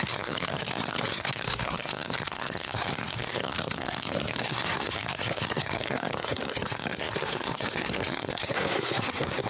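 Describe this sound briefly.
Heavy downpour: a steady, dense patter of raindrops striking close by, made of many sharp individual hits.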